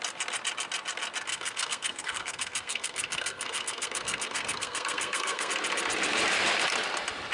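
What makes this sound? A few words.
ratchet wrench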